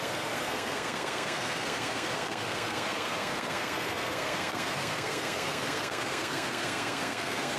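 Steady rush of falling water from the waterfall, an even hiss with no pauses, with a few faint taps scattered through it.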